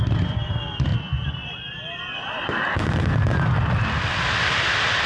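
Fireworks display: shells booming in quick succession, with a high whistling tone over the first couple of seconds. About three seconds in, the booms grow louder and a steady hissing crackle joins them as large gold bursts open.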